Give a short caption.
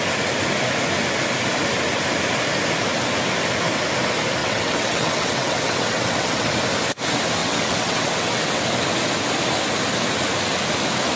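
Water rushing steadily down a small waterfall over a rock slab into a river pool.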